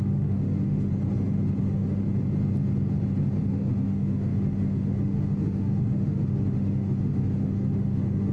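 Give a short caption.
Cabin noise of an ATR 42-600 twin turboprop in flight, heard beside the propeller: a steady, even drone with a strong low hum and a faint thin whine above it.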